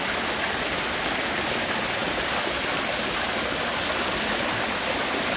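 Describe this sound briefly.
Mountain stream running over rocks in small cascades: a steady rushing and splashing of water.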